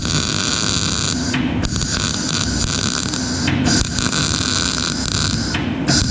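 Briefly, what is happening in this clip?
MIG welder burning steel wire under CO2 shielding gas.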